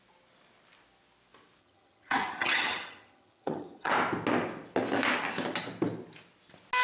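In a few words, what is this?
power tool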